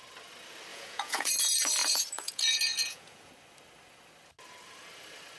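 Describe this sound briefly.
Brittle objects crushed under a car tyre.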